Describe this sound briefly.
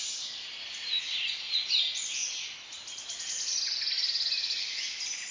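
Woodland birdsong: several birds singing and calling at once, a continuous chorus of chirps and short trills.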